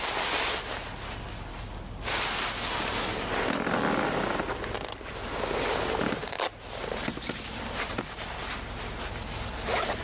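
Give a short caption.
Rustling and handling noise on the camera's microphone as the camera is turned around: swells of scratchy hiss, like nylon fabric rubbing.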